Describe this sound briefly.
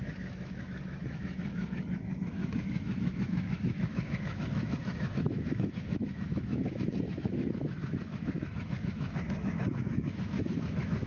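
Twin WDM3D ALCO diesel locomotives, 16-cylinder ALCO engines, chugging hard under load as they pull away from a station with an express train.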